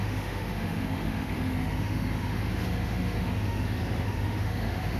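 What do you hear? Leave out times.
Hitachi EX130 amphibious excavator's diesel engine running steadily under load as the machine climbs a steep river bank on its pontoon tracks, with a wavering whine over the low engine drone and a few sharp clanks from the tracks.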